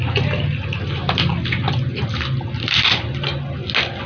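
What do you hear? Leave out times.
Close-up hand-eating sounds: fingers mixing and scooping rice in brown paper wrappers, with wet chewing and mouth sounds and a steady patter of small paper crackles.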